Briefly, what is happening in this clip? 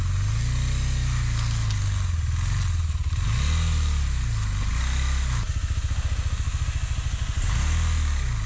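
An off-road motorcycle engine running, its revs rising and falling, under a heavy low rumble.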